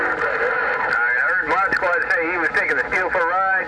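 Another station's voice transmission coming through the speaker of an HR2510 radio on 27.085 MHz: loud, narrow-band and heavily processed voice over steady hiss, too garbled to make out words.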